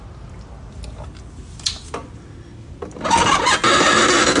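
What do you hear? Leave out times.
A person slurping a hot ginger drink from a mug.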